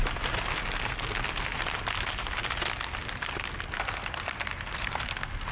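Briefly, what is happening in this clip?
A dense crackling and crumbling sound, like a charred mass breaking apart, over a steady deep rumble.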